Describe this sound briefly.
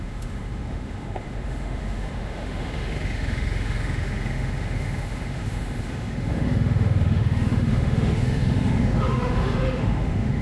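City street traffic.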